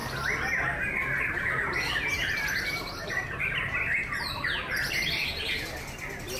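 White-rumped shamas (murai batu) singing, a dense run of rapid, varied chattering and whistled phrases that overlap one another; the sound cuts off suddenly near the end.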